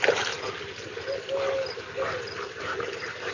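A German shorthaired pointer puppy wading through shallow muddy water and climbing out onto the bank, with light splashing and dripping.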